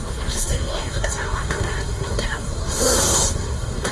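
Soft whispering by a young woman, with a breathy hiss a little after three seconds in.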